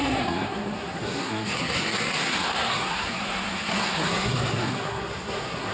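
Ice hockey play: skates scraping and carving the ice, with a sharp knock about four seconds in, like a stick or puck striking.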